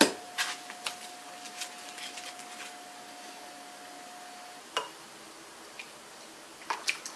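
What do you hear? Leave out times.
Kitchenware being handled: a small saucepan and ceramic dishes clinking and clattering.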